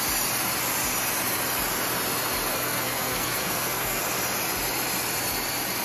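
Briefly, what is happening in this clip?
Classic Ford Mustang's inline-six engine running steadily at an unchanging speed, with the car on a chassis dyno.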